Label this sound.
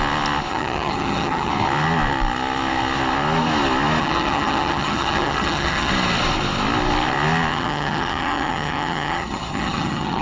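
dirt bike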